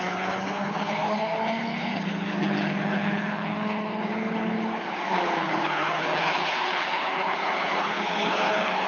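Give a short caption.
Several race cars' engines running hard down a straight. Their overlapping notes rise and fall as the cars pass.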